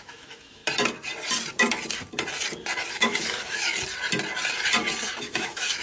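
Metal spoon stirring thick, chunky strawberry filling in a small metal saucepan, scraping and clicking irregularly against the pan, starting about half a second in.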